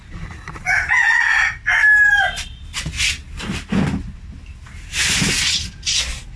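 A rooster crowing once, about half a second in, a call of nearly two seconds that ends on a long falling note; it is the loudest sound here. Short scuffing and rustling noises follow in the second half.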